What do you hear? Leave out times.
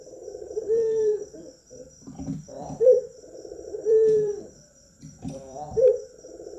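Barbary dove (domestic ringneck dove, 'puter') cooing over and over in its bowing 'manggung' display.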